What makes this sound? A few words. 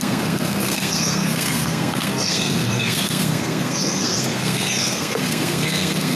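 animal chirps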